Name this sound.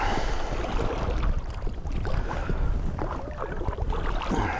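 rowboat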